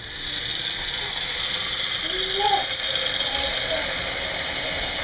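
Kitchen tap running steadily, its stream pouring into a plastic blender jar of chopped acorns in a stainless steel sink: a constant hiss as the jar fills with water.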